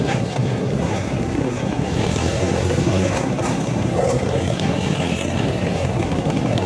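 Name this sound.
tractor engine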